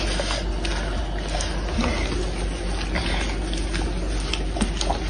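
Soft rubbing of hands working coconut oil into a dog's coat, with a few small ticks over steady low background noise.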